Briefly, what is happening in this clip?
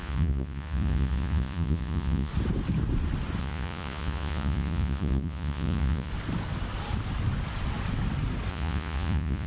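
Fast-flowing river rushing over stones, with wind buffeting the microphone.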